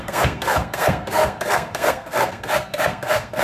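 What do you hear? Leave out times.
Peeled zucchini being grated on a metal box grater over a wooden board, making rasping strokes. A few short runs of strokes come first.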